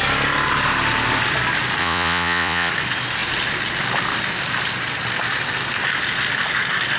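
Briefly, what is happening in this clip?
A motorcycle tricycle's engine running close by.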